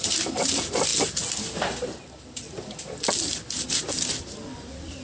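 Stone roller crushing coconut, shallots and spices on a wet grinding stone (arakallu), with gritty crunching and scraping in irregular bursts and a short pause about two seconds in.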